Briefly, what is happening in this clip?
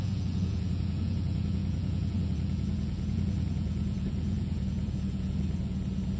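Fuel-injected Chevy engine on a run stand idling steadily just after starting, its base ignition timing set at about 15 degrees before top dead center.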